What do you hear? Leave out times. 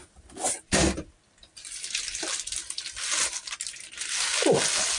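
Bubble wrap and plastic packaging rustling and crinkling as it is handled and drawn out of a cardboard box.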